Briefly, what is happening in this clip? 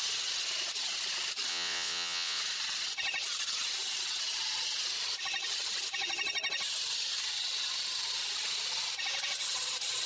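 Handheld angle grinder grinding down weld seams on a steel car floor pan: a steady, high grinding hiss.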